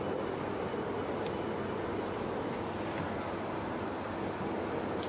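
Green curry simmering in a pan: a steady bubbling hiss with a few small pops, and a faint steady high whine over it.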